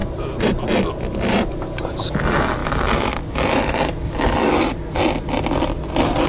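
Razor knife slicing through a fabric-covered van ceiling panel: a run of short, irregular scraping strokes.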